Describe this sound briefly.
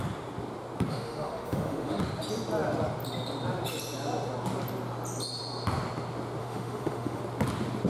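A basketball bouncing on an indoor court floor, with short high sneaker squeaks as players cut and stop, and players' indistinct voices echoing around the gym. A steady low hum runs underneath.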